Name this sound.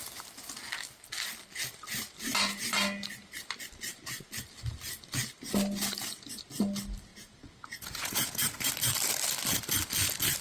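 plastic bag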